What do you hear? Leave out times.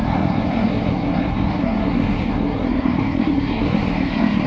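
Dirt bike engine heard from on board while riding.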